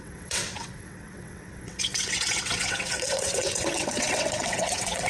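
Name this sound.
pouring water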